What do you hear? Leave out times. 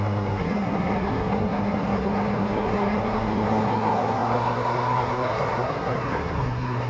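Yamaha MT-09 motorcycle's inline three-cylinder engine under way.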